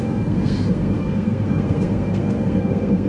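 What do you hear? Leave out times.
Interior running noise of a 200 series Shinkansen at speed, heard inside the passenger cabin: a steady, loud rumble of wheels and motors.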